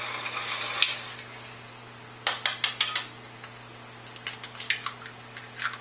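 An egg tapped about five times in quick succession against the rim of a stainless-steel stand-mixer bowl to crack it, followed by lighter clicks as the shell is broken open. A steady low hum runs underneath, and a rushing noise stops with a click about a second in.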